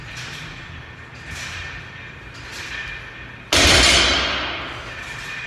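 A loaded barbell with bumper plates is set down on a rubber gym floor about three and a half seconds in, at the end of a deadlift rep. It lands as one heavy thud, and the bar and plates ring and rattle as the sound fades.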